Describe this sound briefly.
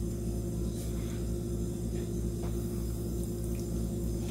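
Steady low hum with a few faint, soft rustles as a hand tosses chicken wings in a bowl of flour.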